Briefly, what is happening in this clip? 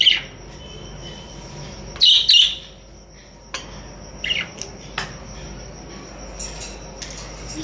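Caged parakeets chirping again and again.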